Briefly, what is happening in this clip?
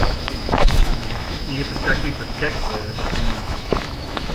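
Footsteps of a hiker walking a forest dirt trail, an irregular run of crunches and knocks on earth, leaf litter and twigs.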